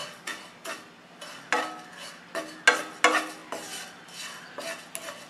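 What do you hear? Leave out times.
A spatula stirring dry moong dal around a nonstick frying pan in quick, repeated scraping strokes, the grains rattling on the pan.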